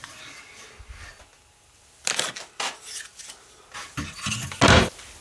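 Thin wooden strips being handled, with scattered light clicks and knocks, then one loud thump about four and a half seconds in and a sharper knock shortly after.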